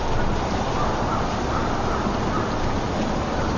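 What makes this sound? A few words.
woodland ambience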